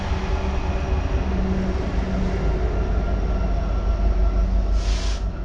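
Kansas City Southern diesel locomotives passing close by: a steady engine drone with low humming tones over rolling wheel noise, then double-stack container cars rolling past. A brief hiss about four and a half seconds in.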